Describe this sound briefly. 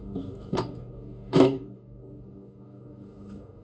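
A few short knocks and clinks of metal engine parts being handled as the fuel pickup tube is drawn out of a small engine's fuel tank.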